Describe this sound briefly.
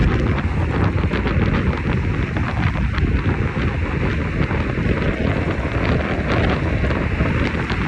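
Wind buffeting the microphone.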